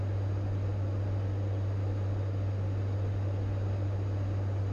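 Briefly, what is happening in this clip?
Steady cockpit drone of an ATR 72-500's twin turboprop engines and propellers in flight: a deep, even propeller hum with a rush of airflow noise over it.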